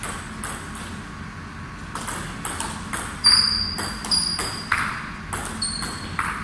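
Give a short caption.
Table tennis ball clicking off the bats and the table, many bounces carrying a short high ping. The clicks come in two clusters of quick exchanges.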